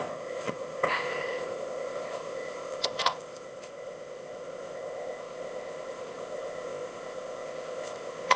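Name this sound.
hatchet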